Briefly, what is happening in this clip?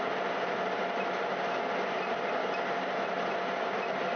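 Metal lathe running with its chuck spinning at a steady speed: an even mechanical whine from the headstock gearing over a running hum, unchanging throughout.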